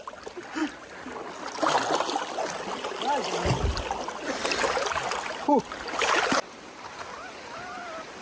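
River water sloshing and splashing close to the microphone as a man wades through it, with one short exclamation just before a sudden cut about two-thirds of the way through; after that, the quieter steady rush of the flowing river.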